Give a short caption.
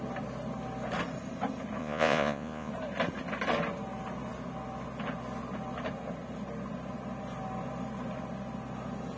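JCB 3DX backhoe loader's diesel engine running steadily as the backhoe digs soil and swings to dump it into a tractor trolley, with several sharp clanks from the bucket and arm.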